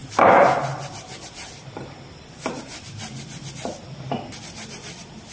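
Hands rubbing gram flour and ghee together in a glass bowl: faint, dry rubbing and soft strokes, as ghee is worked through the flour to make it grainy. One louder knock about half a second in.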